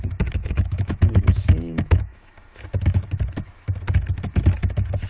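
Typing on a computer keyboard: quick runs of key clicks, busiest in the first two seconds, then lighter, spaced strokes.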